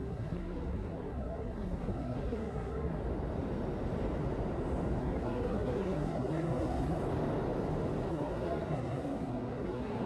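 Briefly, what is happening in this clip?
Subway train running through a station, heard from aboard.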